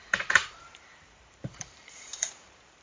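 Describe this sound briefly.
About half a dozen light, sharp clicks and taps, irregularly spaced: small hand-work on the guitar as it is opened up, parts or a tool knocking against the body.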